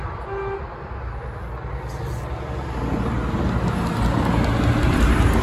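A car approaching on the road: engine and tyre noise that builds steadily louder from about halfway through.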